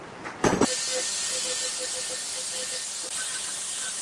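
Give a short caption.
A few soft clicks.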